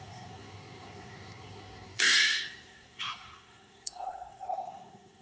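Single-phase motor and its energized contactor giving a faint steady mains hum, then a sharp clack about two seconds in as the selector switch is turned to zero and the contactor drops out; the hum stops as the motor is switched off, and a few faint clicks follow.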